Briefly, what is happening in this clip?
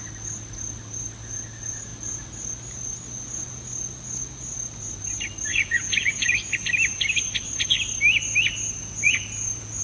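Crickets chirring in a steady, fast-pulsing high chorus.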